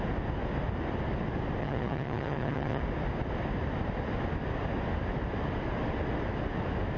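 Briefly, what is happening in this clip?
Steady rush of wind and road noise from a car driving at speed.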